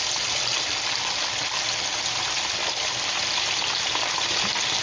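Red snapper pieces frying in hot oil in a pan: a steady sizzle.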